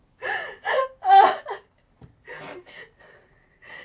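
A woman sobbing in gasping breaths: a cluster of loud, ragged gasps in the first two seconds, then quieter ones.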